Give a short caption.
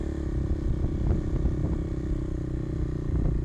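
Dirt bike engine running at fairly steady revs while ridden off road.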